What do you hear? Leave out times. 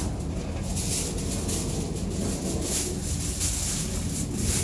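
Handling noises from outdoor food preparation: a few sharp knocks.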